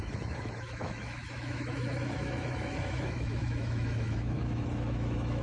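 Quad bike engine running while riding, a steady hum that gets louder about one and a half seconds in and again near the end.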